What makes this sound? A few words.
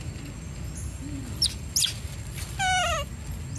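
monkey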